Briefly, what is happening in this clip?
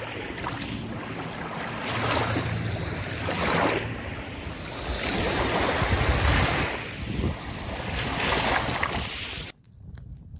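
Small lake waves lapping and washing up onto a gravel shore.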